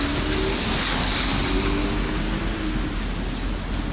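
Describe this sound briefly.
Street traffic on a wet road.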